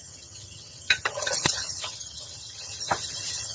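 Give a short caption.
Chopped garlic, ginger and onion sautéing in hot oil in a nonstick pan, sizzling steadily, with a spatula scraping and clicking against the pan as it stirs.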